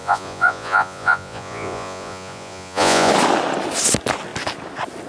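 Four short turkey yelps in quick succession, then a single blast from a 20-gauge Benelli shotgun about two and a half seconds in, the loudest sound, fading over about a second. A second, shorter noisy burst follows about a second later.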